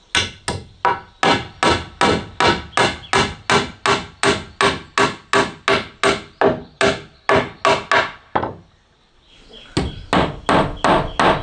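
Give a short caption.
Claw hammer driving nails into a frame of wooden battens.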